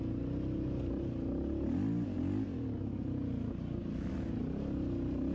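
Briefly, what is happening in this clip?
Sport quad engine revving up and down hard as it is ridden along a dirt trail, heard from on board.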